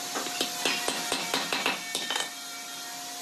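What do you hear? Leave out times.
Small wooden mallet tapping a wooden dowel peg into a hole drilled in a log.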